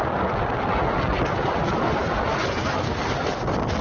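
Strong wind buffeting the microphone: a loud, steady rushing noise with a heavy low rumble.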